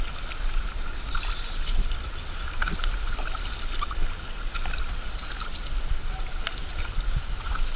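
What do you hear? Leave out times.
Kayak paddle strokes in calm water: the blade dipping in and dripping, with small irregular splashes and trickles.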